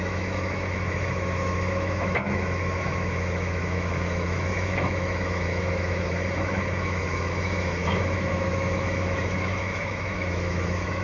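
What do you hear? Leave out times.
Diesel engine of a Komatsu PC200 amphibious swamp excavator running steadily as the machine works, a loud, unbroken low drone.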